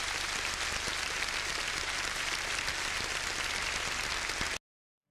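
Audience applause, a steady dense patter of many hands clapping, that cuts off abruptly a little under five seconds in, leaving a moment of silence.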